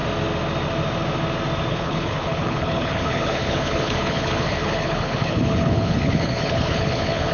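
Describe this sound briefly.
Diesel engine of an XCMG horizontal directional drilling rig running steadily as the rig moves along on its crawler tracks.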